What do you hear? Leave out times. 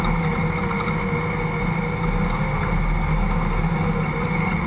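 Off-road vehicle's engine running steadily while driving over sand dunes.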